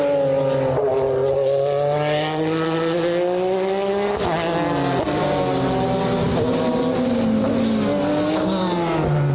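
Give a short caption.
Racing cars passing at speed one after another.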